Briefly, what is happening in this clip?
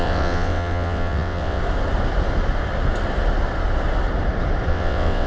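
A car driving along a road: steady tyre and wind noise with a deep rumble.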